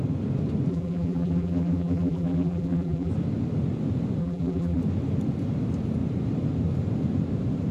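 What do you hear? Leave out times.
Steady in-flight cabin roar of a jet airliner, deep and unchanging. A few small crackles of a plastic sauce sachet being torn open and squeezed come through in the first part.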